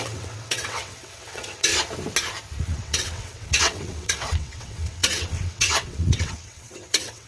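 Spatula scraping and striking against a wok as chicken feet are stir-fried in a sizzling soy-vinegar sauce, about a dozen irregular strokes over a steady frying hiss. A low rumble runs under the middle of it.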